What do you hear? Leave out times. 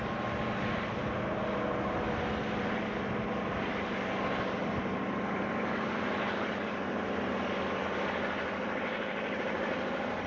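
New Zealand DC- and DB-class diesel-electric locomotives hauling a coal train past, their engines running steadily.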